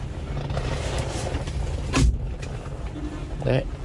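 A single sharp knock about two seconds in, over a low steady rumble inside a parked car's cabin.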